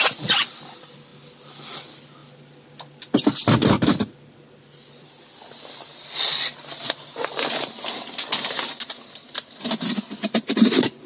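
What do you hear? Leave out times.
Fabric rustling and handling noise inside a car's cabin: scattered sharp clicks and knocks and a few longer swishes, over a faint steady low hum.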